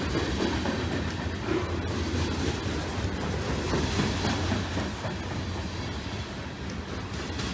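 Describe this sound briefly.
Loaded freight cars, a boxcar and covered hoppers, rolling past at speed, their steel wheels running on the rails with a loud, steady noise.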